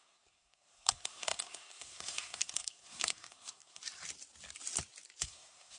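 Dense crackling and rustling of dry forest-floor litter, twigs and needles being disturbed, with many sharp snaps, starting about a second in.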